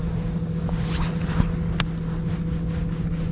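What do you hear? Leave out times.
Bow-mounted electric trolling motor running with a steady hum.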